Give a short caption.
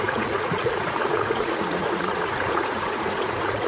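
Shallow rocky creek, its water running steadily over and between stones and small drops.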